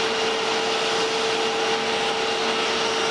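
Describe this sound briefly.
Jet engines of a taxiing Airbus A321 airliner running at low taxi power: a steady whine with one strong held tone over a constant rushing noise.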